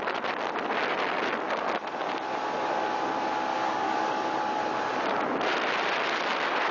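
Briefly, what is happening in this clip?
Riverboat motor running under way up a shallow river, a steady loud rush of engine, water and wind on the microphone.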